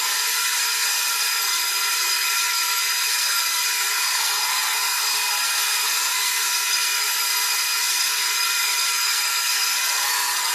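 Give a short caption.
MIG welder arc on a steel shaft end.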